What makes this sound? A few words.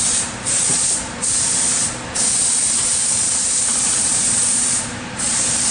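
spray gun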